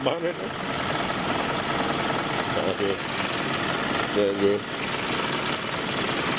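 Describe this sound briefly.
Toyota Camry engine idling steadily with the hood open.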